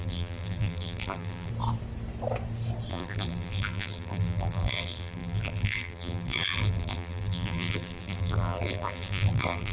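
Someone eating noodle soup with a spoon: chewing, with a few sharp clicks of the metal spoon against the ceramic bowl, over a steady low hum.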